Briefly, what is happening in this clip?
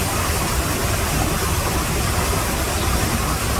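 Steady outdoor background noise: an even hiss over a low rumble, with a few faint short high ticks now and then.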